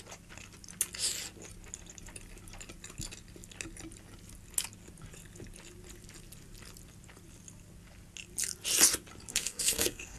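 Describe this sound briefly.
Close-miked chewing and wet mouth sounds of someone eating by hand.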